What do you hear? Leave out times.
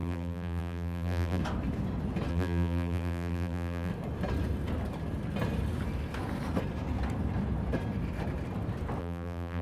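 Freight train of open-top gondola wagons rolling past, with a steady low rumble and wheels clicking and clattering irregularly over the rail joints.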